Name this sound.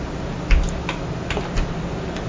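mouse clicks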